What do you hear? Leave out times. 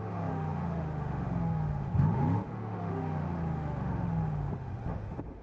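Chevrolet Camaro SS's 6.2-litre LS3 V8 revved in place through its dual exhaust, in about seven short blips, each rising sharply and falling back toward idle.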